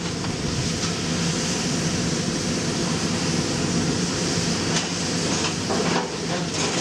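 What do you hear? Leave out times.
Komatsu PC400 excavator's diesel engine running under hydraulic load while its demolition shear drags and bites scrap steel, with repeated metal clanks and scraping.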